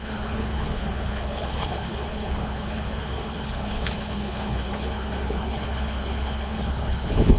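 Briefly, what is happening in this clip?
JCB tracked excavator's diesel engine running steadily while it digs.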